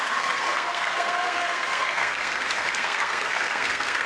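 Dense, steady applause from the audience in a hall and the cast on stage, clapping together.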